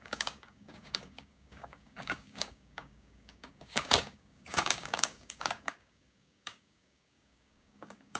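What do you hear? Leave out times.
Plastic candy-kit packaging crinkling and tearing as it is opened by hand, with scattered crackles from the plastic tray and foil packets being handled.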